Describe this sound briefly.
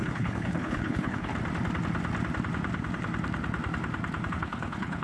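Quick G1000 two-wheel hand tractor's single-cylinder diesel engine running steadily as it works a flooded rice paddy.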